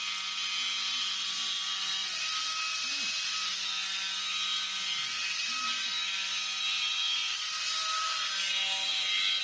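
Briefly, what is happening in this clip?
Heavy hand-held electric power carving tool switched on.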